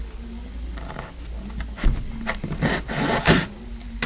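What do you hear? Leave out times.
Upholstery twine drawn through hessian and stuffing with a curved needle while stitching the front edge of a seat. The sound is irregular rubbing and scraping, with a few longer, louder pulls.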